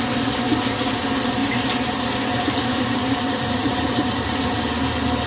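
Kitchen faucet running steadily into the sink as soapy hands are washed under it.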